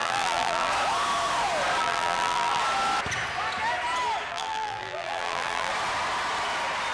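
Basketball game sound in a gym: sneakers squeaking on the hardwood court and a basketball bouncing, over a loud crowd. The sound changes abruptly twice, near the middle and near the end.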